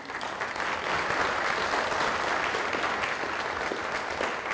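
Audience applauding, a dense patter of many hands clapping that builds quickly, holds, and dies away near the end.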